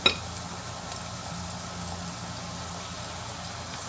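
Flour-coated cauliflower pieces frying in hot oil in a pan: a steady sizzle with faint crackles. A single sharp click sounds just after the start.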